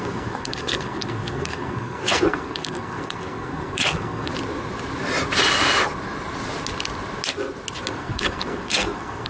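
Ferrocerium rod struck with a metal striker to throw sparks: a series of sharp metallic scrapes and clicks, with one longer rasping scrape about halfway through.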